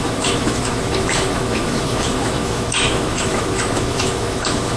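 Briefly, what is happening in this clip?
Close-up eating sounds while lobster tails are being eaten.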